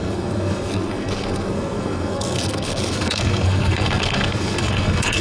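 Ford Puma's 1.7 VCT four-cylinder engine running steadily, heard from inside the cabin along with tyre and road noise on a wet track. About three seconds in comes a sharp knock, the loudest sound, followed by a few lighter clicks and rattles.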